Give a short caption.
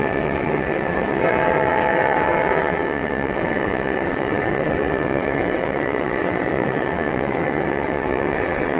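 O-gauge model train running on a layout.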